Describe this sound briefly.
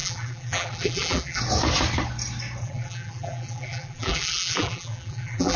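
Soaked, drained rice being poured from a stainless steel bowl into a plastic blender jar: grainy rattling and sliding in several bursts.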